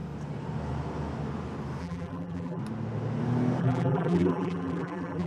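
A motor vehicle's engine, growing louder to a peak about three and a half seconds in and then easing off, over a steady low hum of traffic noise. A single light click sounds about two and a half seconds in.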